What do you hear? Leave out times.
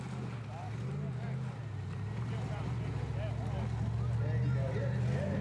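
Off-road buggy engine revving in repeated bursts as it climbs a rocky hill, the pitch rising and falling with each blip of throttle.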